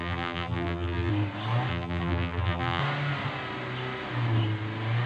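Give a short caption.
Toyota Innova's engine being revved up and down repeatedly while its exhaust blows out smoke during a carbon-cleaning (decarbonising) treatment.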